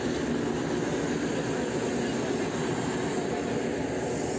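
A stationary diesel passenger train's engine running with a steady, loud rumbling drone.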